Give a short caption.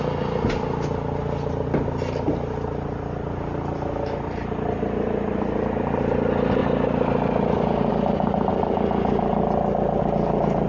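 Helicopter rotor and turbine running as it comes in to land.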